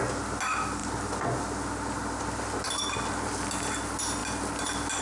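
Sliced onions sizzling in oil in a frying pan as chopped boiled wild chicory greens (hindbeh) are scraped onto them, with several light clicks of a metal utensil against the plate and pan.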